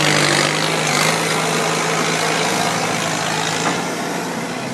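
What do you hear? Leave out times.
A side-by-side harvester's engine and machinery running.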